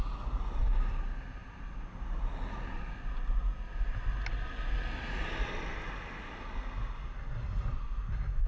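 Wind rumbling on a helmet-mounted microphone, with a vehicle passing on the road: its tyre and engine noise swells to a peak around the middle and then fades away.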